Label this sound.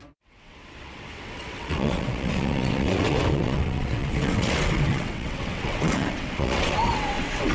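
truck trailer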